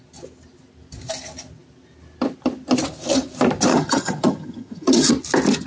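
Replacement HEPA filter being pushed and shuffled into a plastic air purifier housing. Irregular scrapes, rubs and knocks start about two and a half seconds in and are loudest near the end.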